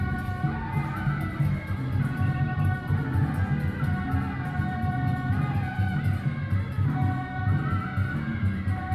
集應廟停車場, 景美, Taipei City - SoundMap20121128-1